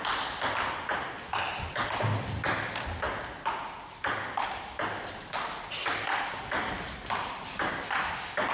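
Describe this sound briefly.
Table tennis rallies: a celluloid ball clicking off the paddles and the table at a quick, even pace, echoing in a sports hall. There are short rallies early on and quiet gaps between points.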